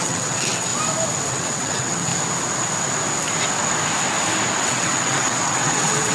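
Insects singing in one steady high-pitched drone over quiet outdoor ambience.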